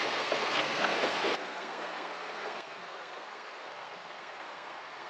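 River water rushing over a shallow riffle, loud at first and dropping to a quieter, steady wash of flowing water about one and a half seconds in.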